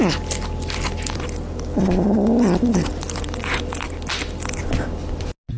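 A kitten chewing and biting on a small hard object, its teeth making many short clicks, with one drawn-out low cat cry about two seconds in.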